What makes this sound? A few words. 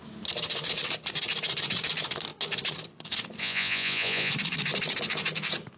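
sandpaper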